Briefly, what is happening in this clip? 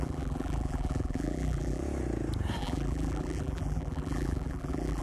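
2017 KTM 450 XC-F dirt bike's single-cylinder four-stroke engine running under way on a trail, its revs rising and falling several times as the throttle is worked. Light clatter comes from the bike over the rough ground.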